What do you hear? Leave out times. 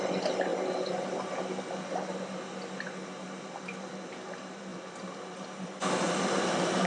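Used motor oil running from a sampling port on the engine into a plastic oil-analysis sample bottle, with a steady hum under it. The flow tapers off.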